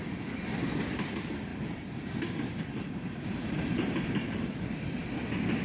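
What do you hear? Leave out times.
Empty railroad hopper cars of a ballast train rolling past, steel wheels clattering over the rail joints.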